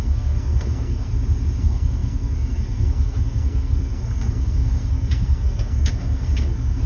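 Cabin cruiser's inboard engines idling while manoeuvring at low speed: a steady low rumble, with a few faint clicks near the end.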